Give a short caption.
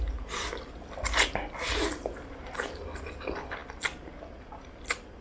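A man slurping and chewing a mouthful of black noodles close to the microphone: an irregular run of wet sucking and chewing noises with a few sharp smacks.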